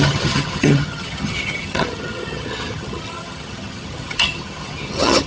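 Handling noise from unpacking a cordless vacuum cleaner's parts: about five short knocks and clicks of plastic pieces against the cardboard box, with pauses between them.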